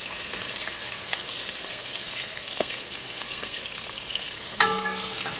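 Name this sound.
frying oil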